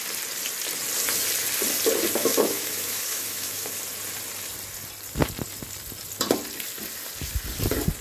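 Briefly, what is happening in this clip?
Sliced onions and whole spices sizzling in hot oil in an aluminium pot.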